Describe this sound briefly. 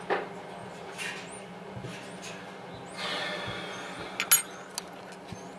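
Hand-tool work on tractor PTO housing parts: scattered metal knocks and scrapes.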